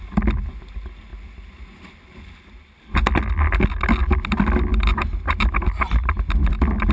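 Sea water slopping and splashing around a waterproof action camera held at the surface, with a heavy rumble of water and wind on the microphone and many small splashy knocks. It dies down for a couple of seconds, then comes back suddenly about two and a half seconds in.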